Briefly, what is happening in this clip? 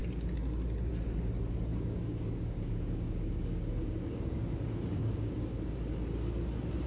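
Steady low hum of a ship's diesel engines running.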